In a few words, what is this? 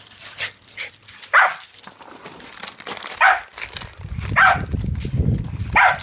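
dog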